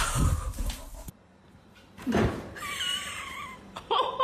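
A cat meowing, with a few short calls near the end. Before that comes a burst of thumps and noise that cuts off suddenly about a second in.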